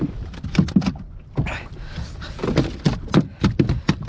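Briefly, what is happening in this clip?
A freshly caught fish flapping and slapping against a boat's deck in irregular knocks and thuds, mixed with the handling of a plastic fish-measuring mat.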